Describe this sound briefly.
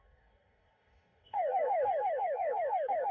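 Fire department radio dispatch tones.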